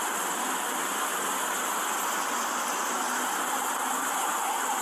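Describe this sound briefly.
Steady hissing street noise with vehicles running, picked up by a body-worn camera's microphone.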